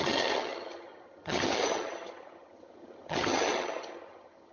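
Three rifle shots from an AR-15 with a .223 Wylde barrel, firing 5.56 rounds: one right at the start, one about a second and a half later and one a little over three seconds in, each echoing away over a second or so. A faint metallic ring follows each shot as the bullets hit the steel target.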